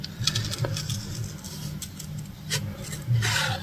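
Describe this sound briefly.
Small craft scissors faintly snipping through thin cardstock while fussy cutting a stamped dragonfly, a few short snips scattered through, over a faint low hum.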